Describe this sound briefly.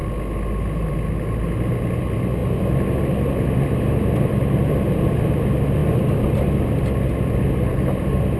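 A Nissan Patrol 4x4's engine runs steadily at low speed as it drives on snow, with the rumble of its tyres in the snow underneath.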